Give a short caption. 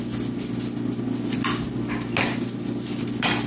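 Two metal spoons stirring diced fruit in mango juice in a ceramic bowl, clinking against the bowl about a dozen times at irregular intervals, several close together early on. A steady low hum runs underneath.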